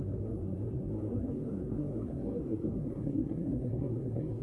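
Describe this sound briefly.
Motorcycle riding along at a steady speed: its engine running under a dense rumble of wind and road noise. The engine note drifts gently up and down.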